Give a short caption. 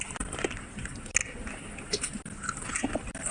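Close-miked chewing and wet mouth sounds of someone eating curried fish head and rice by hand, with small crunches and irregular clicks as the flesh and bones are bitten and chewed.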